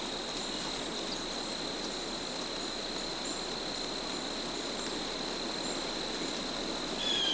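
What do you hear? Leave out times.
Steady high-pitched insect trill like crickets over a hiss.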